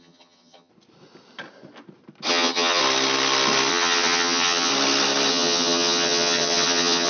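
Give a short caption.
Handheld cordless power tool spinning off the nut that holds the positive battery cable on a starter motor.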